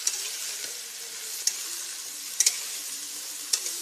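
Yardlong beans, potato and pointed gourd sizzling steadily in hot oil in a wok while a metal spatula stirs and tosses them, knocking sharply against the pan a few times.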